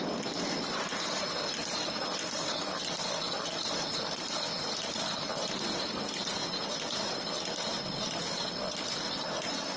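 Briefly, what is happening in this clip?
AS-650 automatic folder gluer running, folding narrow crash-lock bottom boxes: a steady mechanical clatter of belts and rollers with frequent sharp clicks and a constant high-pitched tone.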